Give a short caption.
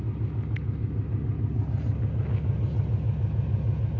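1993 Chevy Suburban's 5.7-litre 350 TBI V8 with a Crane cam, idling, heard at its single exhaust: a steady low rumble with an even pulse.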